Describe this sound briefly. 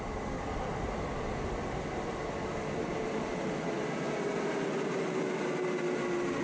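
Tokyo Metro 15000 series electric train pulling into the platform.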